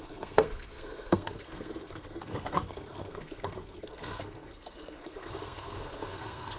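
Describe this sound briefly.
Flush water from a garden hose, pushed through a car's cooling system, pouring out of a disconnected coolant pipe and splashing into a bucket of water.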